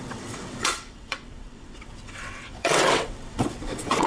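Small plastic toy oven being handled: a sharp plastic click about a second in, then rustling and knocking as a hand reaches into the cardboard box among the plastic pieces near the end.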